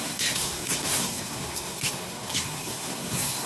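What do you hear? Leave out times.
A metal spoon stirring pumpkin chunks into a simmering coconut-milk curry in a metal pan: faint, irregular clicks and scrapes of the spoon against the pan and the pieces.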